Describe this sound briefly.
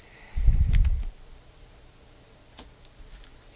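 Trading cards and card boxes being handled on a tabletop: scattered light clicks and taps.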